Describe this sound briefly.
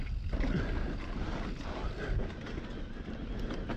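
Mountain bike rolling down a steep, washed-out dirt trail: steady tyre and ride noise with a low rumble, and scattered clicks and knocks from the bike over rough ground.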